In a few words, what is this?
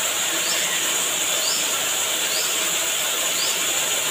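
chirping animal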